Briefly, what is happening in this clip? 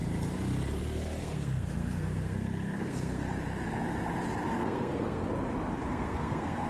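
Street traffic: cars, vans and motor scooters passing with engines running, the hum swelling and fading as vehicles come and go.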